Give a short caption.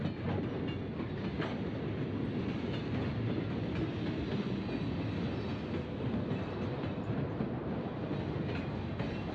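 Freight cars rolling past on steel wheels: a steady rolling noise of wheels on rail, with scattered clicks as the wheels cross rail joints.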